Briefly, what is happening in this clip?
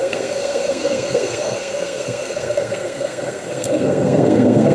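Scuba diver's breathing heard underwater.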